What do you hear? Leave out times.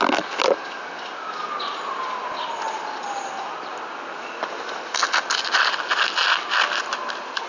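A phone knocked against the asphalt a few times as it is set down.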